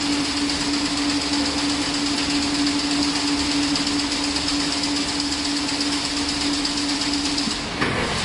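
6.5-metre-wide automatic chain link fence machine running, weaving wire mesh: a steady hum over dense, even mechanical noise. Near the end the hum cuts out for a moment.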